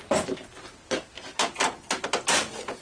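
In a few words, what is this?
hand tools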